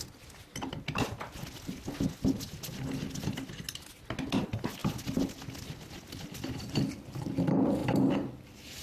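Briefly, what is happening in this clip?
Metal tools and the aluminium cylinder head of a Honda ATC 90 knocking and clinking on a wooden workbench, in scattered irregular taps.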